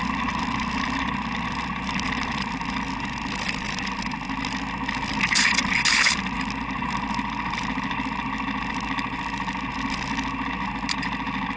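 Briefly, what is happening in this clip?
Dual-sport motorcycle engine running steadily on a forest dirt trail, heard from a camera mounted on the bike.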